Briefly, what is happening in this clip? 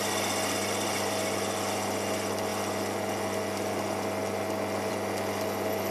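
Taig micro lathe running steadily, a constant motor hum and whine, while its tool takes a facing cut across a spinning aluminium disc.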